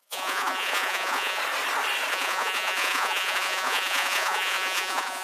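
Starter motor cranking a C6 Corvette Z06's LS7 7.0-litre V8 during a compression test. The ignition coils and fuel injectors are disconnected and the fuel pump fuse is pulled, so the engine turns over without firing. The cranking starts abruptly and runs steadily for about five and a half seconds, then stops.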